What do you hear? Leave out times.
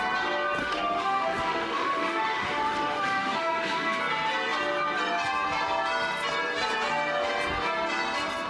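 Church tower bells rung in changes: a continuous run of many bells striking one after another in shifting order, with no break.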